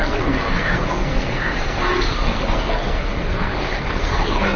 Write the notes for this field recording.
Walking into the Station, Sony PCM D50+ Soundman OKM II